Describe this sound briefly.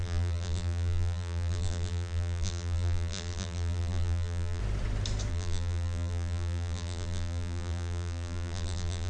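Computer keyboard keys clicking irregularly as commands are typed, over a steady low hum.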